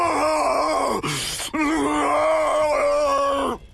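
A man's voice letting out two long, drawn-out crazed cries, with a sharp breath between them just after a second in.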